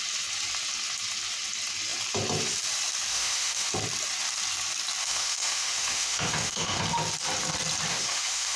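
Sliced onion and green pepper sizzling steadily in hot oil in a stainless steel pot, with a few short knocks, the loudest about seven seconds in.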